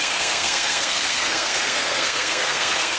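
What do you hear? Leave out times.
Covered freight wagons of a passing freight train rolling by close at hand: a steady, unbroken noise of steel wheels running on the rails.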